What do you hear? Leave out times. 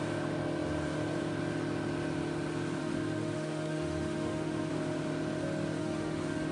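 Outboard motor running at a steady high speed as the boat planes, with water rushing past the hull.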